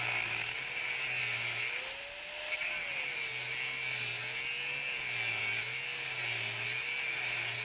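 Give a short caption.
Angle grinder's disc grinding down a welded metal flange on a tank lid. The motor whine dips and wavers in pitch as the disc is pressed into the metal.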